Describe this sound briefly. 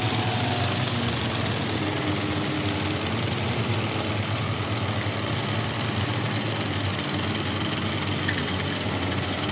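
Steady mechanical din of pneumatic picks (air hammers) digging jade-bearing rock, over a low engine hum.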